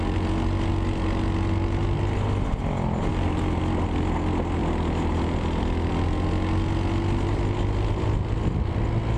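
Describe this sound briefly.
Briggs & Stratton World Formula single-cylinder four-stroke kart engine at racing speed, its pitch climbing and dropping again and again as the kart accelerates out of the corners and slows into them.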